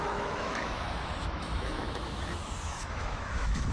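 Aerosol spray paint can hissing as a line is sprayed, with a brief break about one and a half seconds in, then cutting off about three seconds in. A low rumble runs underneath.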